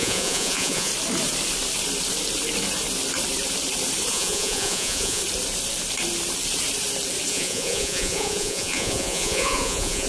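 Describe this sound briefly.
Hot oil sizzling steadily in a frying pan around battered fermented-cassava fritters, with a few sharp clicks scattered through it.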